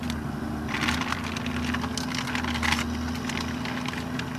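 Engine idling with a steady low hum, heard from inside a vehicle cab. About a second in, a spell of sharp crackling clicks runs for about two seconds.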